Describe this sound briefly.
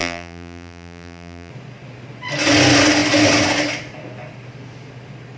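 Industrial sewing machine stitching in three short runs.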